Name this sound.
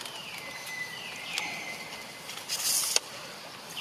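animal calls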